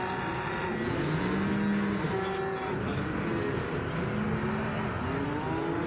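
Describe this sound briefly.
Many cows and calves bawling at once, long arching moos overlapping one another without a break. Roped calves are being held down for branding and the cattle are calling throughout.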